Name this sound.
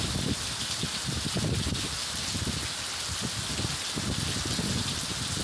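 rain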